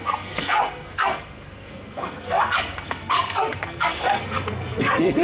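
Two French bulldogs barking in short, irregular bursts as they jump at a gate, about ten barks in all, with a higher, wavering whine-like cry near the end.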